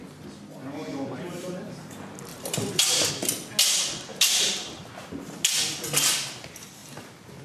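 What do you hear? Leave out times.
Steel longswords clashing in a reverberant hall, in two flurries of sharp blade-on-blade strikes.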